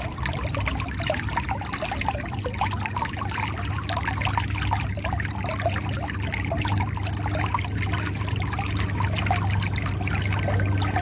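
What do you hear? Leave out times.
Shallow stream of clear water flowing steadily over rounded stones and pebbles.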